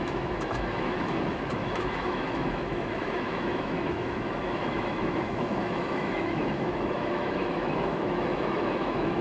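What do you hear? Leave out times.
Freight train of tank cars rolling past at about 35 mph: a steady rumble and rattle of steel wheels on the rails.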